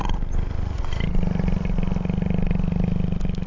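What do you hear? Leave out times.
Jaguar vocalizing: a series of long, low calls with brief pauses between them.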